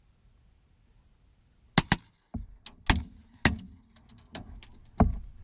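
A quick volley of shotgun shots from two hunters firing at a passing teal, starting about two seconds in with a pair close together and several more following over the next few seconds.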